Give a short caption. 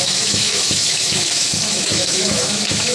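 Small onions, green and dried red chillies and curry leaves frying in hot oil: a steady sizzling hiss with a few sharp pops, slowly getting quieter as the onions sauté.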